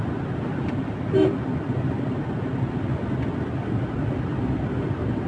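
Steady road noise and engine hum inside a moving car's cabin. A brief vocal sound breaks in about one and a half seconds in.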